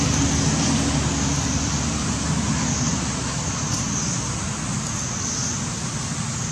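Steady outdoor background noise: a deep continuous rumble that eases slightly partway through, under a steady high hiss.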